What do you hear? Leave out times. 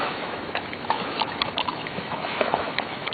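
A yellow Labrador-type dog sniffing and nosing through short grass, heard faintly, with scattered small ticks and rustles.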